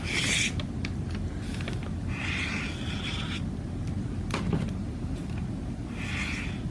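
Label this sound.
paint pen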